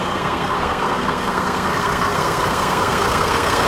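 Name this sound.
truck engine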